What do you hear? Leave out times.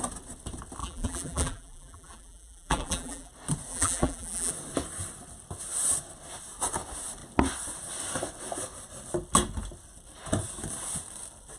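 Large corrugated cardboard shipping box being handled: turned over and its flaps folded open, with rustling and several sharp cardboard knocks against the table.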